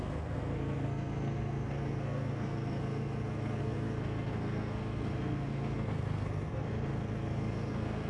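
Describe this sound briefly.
Caterpillar 420 backhoe loader's diesel engine running steadily, heard from inside the cab while the backhoe boom and bucket are worked with the joystick controls.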